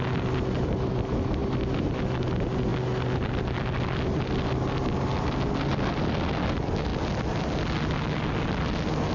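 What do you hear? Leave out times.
Kawasaki Ninja ZX-10R's inline-four engine running while cruising on the road, largely buried under heavy wind noise on the microphone.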